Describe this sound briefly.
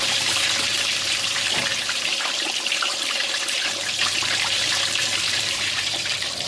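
Whole black pomfret deep-frying in a wok of hot oil: a steady sizzle with fine crackling.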